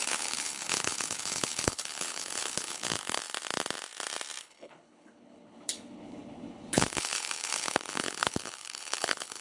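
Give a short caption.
A press's motor hums steadily, a whine of several fixed tones.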